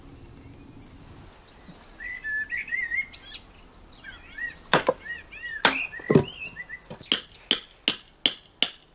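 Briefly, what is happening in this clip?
Birds chirping.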